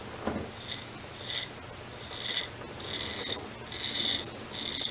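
A straight razor scraping through lathered stubble on the cheek, in a series of about six short strokes that grow longer toward the end.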